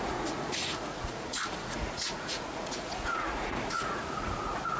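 A young puppy giving faint, thin, wavering whimpers in the last two seconds, over scattered sharp clicks and rustles.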